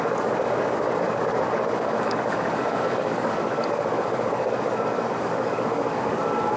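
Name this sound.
reversing alarm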